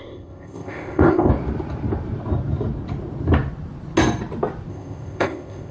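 Lengths of steel bar and tube clinking and knocking against one another, the steel bench top and a bench vise as they are picked up and set down. The loudest knock comes about a second in, followed by several lighter ones.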